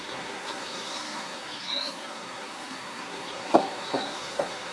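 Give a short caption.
Small birds chirping in outdoor background ambience.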